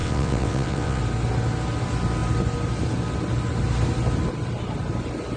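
Engine of an outrigger passenger boat running steadily while under way, a low drone with a few steady tones, mixed with the rush of wind and water.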